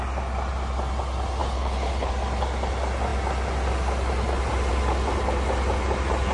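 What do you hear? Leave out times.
Heavy diesel construction machinery running at work.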